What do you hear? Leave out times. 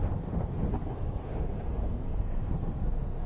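Steady low hum of a moored ferry's onboard machinery, with wind buffeting the microphone.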